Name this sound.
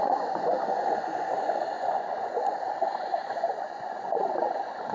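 scuba bubbles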